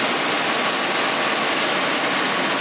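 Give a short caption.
2011 Ram 1500 pickup engine idling steadily under a broad outdoor hiss.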